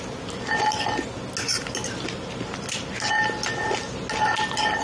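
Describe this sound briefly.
A metal fork clicking and clinking against a dish while salad is picked up, in scattered clusters of sharp taps, some with a short ringing clink, with quiet chewing of crunchy salad between them.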